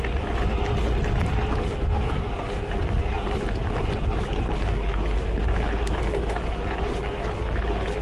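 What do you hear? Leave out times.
Mountain bike riding over a dirt and gravel trail: steady tyre and drivetrain noise with scattered small clicks and rattles from stones, over a faint steady whine.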